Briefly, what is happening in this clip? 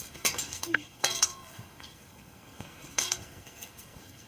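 Stainless steel plates, bowls and a serving ladle clinking and scraping as food is dished out.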